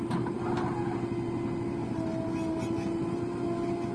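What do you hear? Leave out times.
JCB backhoe loader's diesel engine running steadily, its pitch dipping briefly a few times under load as the backhoe digs, with occasional short knocks from the bucket working soil and stones.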